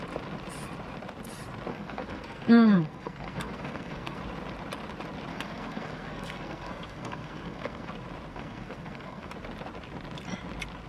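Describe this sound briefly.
Steady rain hitting a car's roof and windows, heard from inside the cabin, with small clicks of chewing.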